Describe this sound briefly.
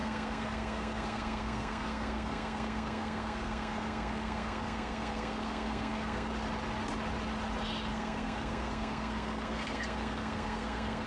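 A steady hum with one low tone and an even hiss over it, like a small motor running, with a few faint clicks.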